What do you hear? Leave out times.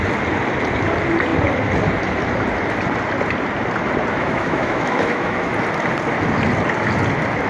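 Heavy rain falling steadily onto a flooded street and puddles: an even hiss with scattered small ticks of drops.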